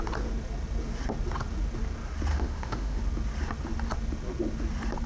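A Pokémon trading card booster pack being opened and its cards handled: scattered, irregular soft clicks and rustles over a low steady hum.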